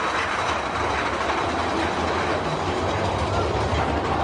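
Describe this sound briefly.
Big Thunder Mountain Railroad mine-train roller coaster running along its track at speed: a continuous loud rumble and clatter of the cars on the rails, with riders' voices calling out now and then.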